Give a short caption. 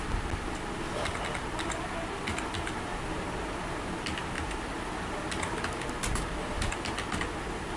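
Typing on a computer keyboard: irregular keystroke clicks, some in quick runs, over a steady background noise.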